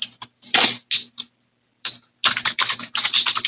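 Typing on a computer keyboard: a few scattered keystrokes, a short pause, then a fast, even run of keystrokes through the second half.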